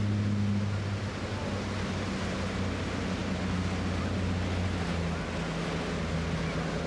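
Motorboat engine running steadily under the loud rush of water spray and wind. The engine note drops slightly about a second in.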